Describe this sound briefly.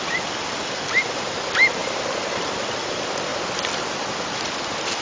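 A hound far off giving tongue on a hare's trail: three short, faint yelps, the last the loudest, over a quiet open-field background.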